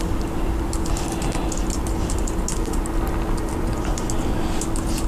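Typing on a laptop keyboard: a quick, uneven run of key clicks as a line of text is entered.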